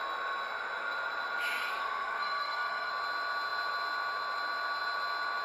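Sound-equipped HO-scale model diesel locomotive idling through its small onboard speaker: a steady engine hum with thin whining tones and a short higher burst about one and a half seconds in.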